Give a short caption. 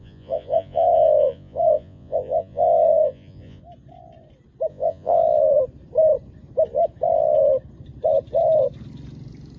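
Spotted dove cooing over and over in short phrases of a few deep notes, with brief pauses between them. It is a decoy bird calling to draw wild doves down to the ground.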